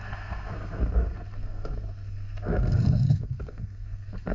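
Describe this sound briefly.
Underwater sound picked up by a speargun-mounted camera: a steady low drone under constant irregular crackling and clicking.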